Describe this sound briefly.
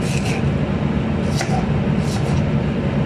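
Kitchen knife slicing through crisp lettuce leaves held in the hand.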